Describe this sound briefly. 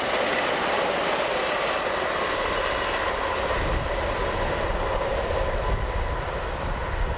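VIA Rail passenger train led by an F40PH-2 diesel locomotive passing.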